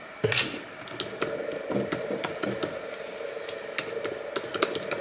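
Typing on a computer keyboard: quiet, irregular key clicks that start with a soft knock about half a second in, over a faint steady hum.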